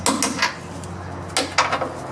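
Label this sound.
ratchet wrench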